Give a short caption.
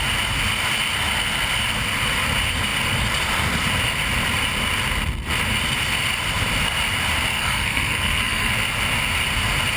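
Offshore performance powerboat running flat out through rough, choppy water: a steady loud engine drone mixed with wind rushing over the deck-mounted microphone.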